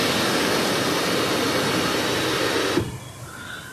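Electric sunroof of a 2023 Hyundai Verna sliding open, heard from inside the cabin: a steady motor hum with the glass panel gliding back. It stops with a click about three seconds in as the sunroof reaches fully open.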